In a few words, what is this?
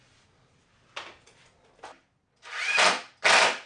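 cordless drill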